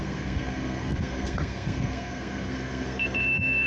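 Continuity buzzer built into an analog multimeter converted into an ESR tester: a short blip, then a steady high beep about three seconds in. It sounds as the test leads are touched together, the sign of a short circuit. A few faint handling clicks come before it.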